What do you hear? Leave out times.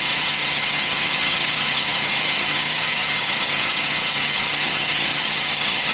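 Sewer hydro-jetter running steadily, jetting high-pressure water to cut roots out of a sewer main. It makes a constant loud hiss over a machine drone, with a slow, even pulse.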